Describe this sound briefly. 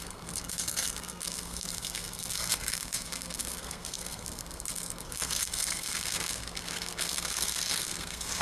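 Packaging crinkling and tearing as it is handled close by, with scattered small clicks and rustles.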